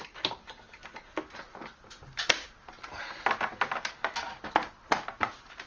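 Blackout roller-blind cassette head rail being handled and clipped onto its wall brackets: a run of irregular sharp clicks and knocks.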